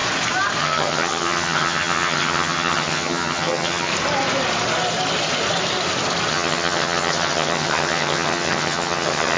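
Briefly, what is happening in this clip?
Water running steadily into a bathtub, a constant rush at an even level throughout.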